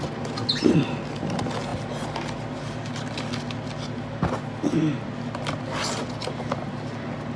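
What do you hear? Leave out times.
Flat basket reed being woven in and out around the basket's spokes by hand: faint rustling and scraping with a scatter of light clicks as the reed and clothespin clips knock against the spokes.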